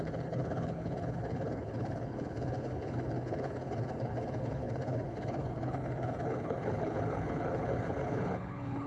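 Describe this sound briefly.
Racing car engine running.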